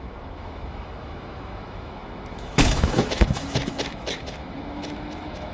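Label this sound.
bang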